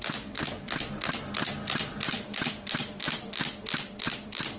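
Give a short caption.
Pneumatic shockwave therapy handpiece firing against the knee.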